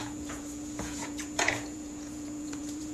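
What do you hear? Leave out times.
Scattered light clicks and clinks of a metal fork against a plate as gloved hands handle the dish.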